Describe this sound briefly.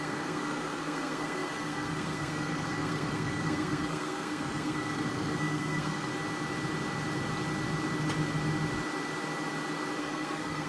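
Cabin noise inside a McDonnell Douglas MD-11 taxiing, its wing-mounted turbofan engine at low power: a steady hum under a thin, steady high whine.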